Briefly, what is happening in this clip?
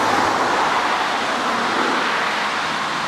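Steady distant jet-engine roar from a twin-engine airliner lined up on the runway, heard as a broad, even hiss-like rumble with no sharp events.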